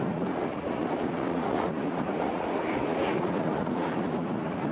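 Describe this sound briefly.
Boeing 737-400's CFM56-3 jet engines running at taxi power as the airliner rolls by, a steady rushing noise, with wind buffeting the microphone.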